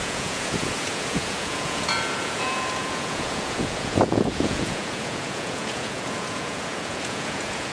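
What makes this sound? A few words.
wind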